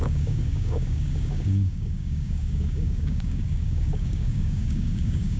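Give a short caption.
Wind buffeting the microphone: a loud, steady low rumble with no clear pitch.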